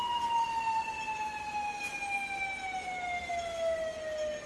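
Emergency vehicle siren sounding one long tone that falls slowly and steadily in pitch, getting a little quieter toward the end, over faint street traffic.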